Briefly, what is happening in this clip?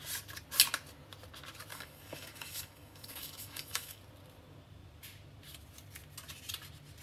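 Hands unpacking a cardboard gift box: scattered clicks, taps and rustles as a coiled cable, a fabric watch strap and inner trays are handled.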